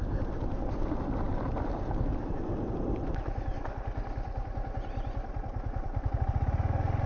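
Sports bike's engine running at low speed over a rough dirt track, its note quickening and steadying about six and a half seconds in as the throttle opens.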